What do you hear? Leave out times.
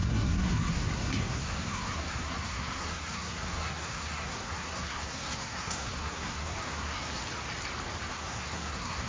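Steady rain falling.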